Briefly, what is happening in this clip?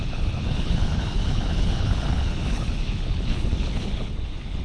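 Rushing airflow buffeting the onboard camera's microphone on an RC glider in flight: a steady, rumbling wind noise. A faint whine drifts up and down in pitch above it.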